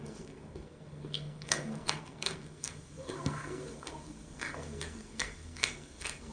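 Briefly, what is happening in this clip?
Close-up eating of a crunchy dry snack.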